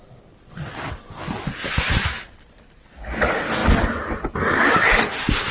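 Pencil scratching along a straightedge on a painted steel roofing sheet as a line is drawn, in two stretches of rubbing, with a few soft knocks of the ruler against the sheet.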